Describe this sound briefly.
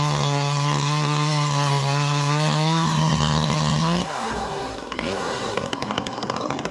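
Echo two-stroke chainsaw revving up and down.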